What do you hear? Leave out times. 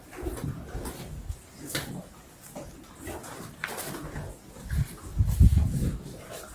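Beef cattle in a straw-bedded pen making irregular animal sounds and moving about.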